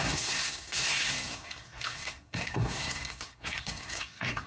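Dry egg noodles being tipped into a pot of soup: rustling with several separate sharp clinks and clatters.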